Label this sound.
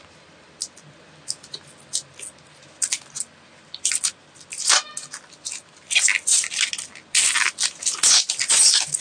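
plastic wrap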